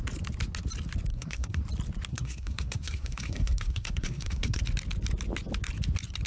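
A drywall taping knife scraping and clicking against a metal mud pan: a fast, uneven run of short scrapes and taps over a constant low rumble.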